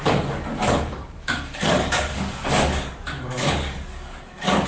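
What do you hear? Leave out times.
Corded electric drill driving screws into ceiling boards overhead.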